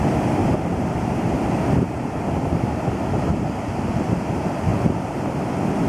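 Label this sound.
ocean surf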